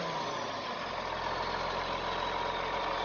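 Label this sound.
tractor engine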